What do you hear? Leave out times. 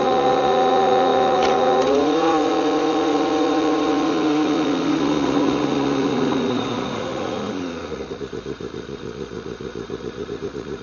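BMW K1200R's inline-four engine running at steady revs.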